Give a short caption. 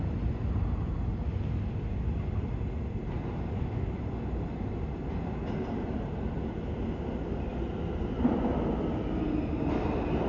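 New York City subway train running through the station.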